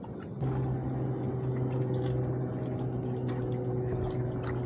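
A steady low machine hum with several overtones starts abruptly about half a second in and holds at one pitch, with light clicks and knocks scattered over it.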